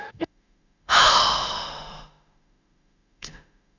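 A woman's long sigh into a close microphone, starting about a second in and fading out over about a second, with a small click just before it.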